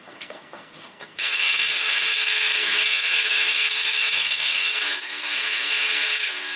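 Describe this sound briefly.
A cutter spinning in a machine spindle bores a counterbore into a steel plate, with a steady high whine over the running noise.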